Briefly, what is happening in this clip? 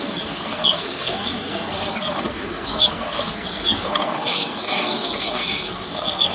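Male crested bunting singing: short, high chirping notes repeated over and over, over a steady high hiss.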